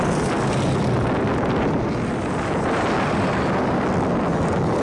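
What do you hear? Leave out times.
Dirt bike engines running on a motocross track, a steady rough rumble.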